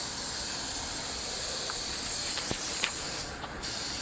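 Gravity-feed air spray gun hissing steadily as it sprays paint. The hiss breaks off briefly about three and a half seconds in, and two short sharp clicks come just before that.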